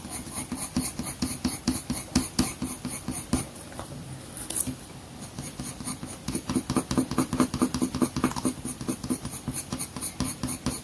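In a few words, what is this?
coloured pencil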